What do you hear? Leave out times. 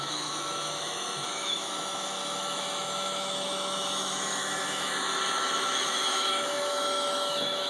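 iRobot Roomba robot vacuum running on carpet: a steady whir from its motor and brushes.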